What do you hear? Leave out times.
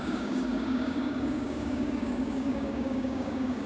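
Minsk Metro train.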